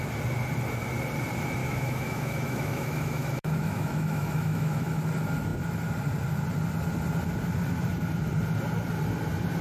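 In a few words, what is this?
outboard motor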